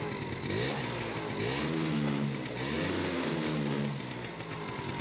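1993 Yamaha Razz moped's 49 cc two-stroke single-cylinder engine revved up and down a few times with the throttle, then settling to a steady idle about four seconds in. It has only just been kickstarted from cold and is barely warmed up, yet runs well.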